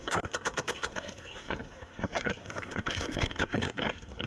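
Ratchet with a 10 mm socket clicking in quick runs of sharp clicks as a nut is undone, with sparser single clicks between the runs.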